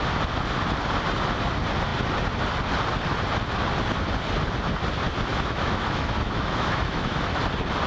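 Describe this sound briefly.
Steady rush of wind and tyre noise from a car driving at road speed, picked up by a camera mounted on the outside of the car, so the wind hits the microphone directly.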